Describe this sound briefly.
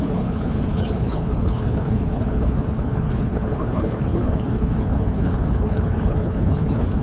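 Steady outdoor background noise with a constant hum running through it.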